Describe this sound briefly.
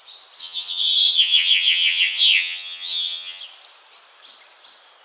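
Birds chirping and singing.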